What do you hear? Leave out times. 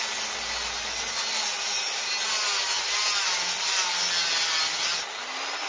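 A blade cutting steadily through the ear of a stainless steel hose clamp, a continuous grating, rasping noise with a faint whine that wavers up and down in pitch. The cut is on its last bit, nearly through the tough stainless steel.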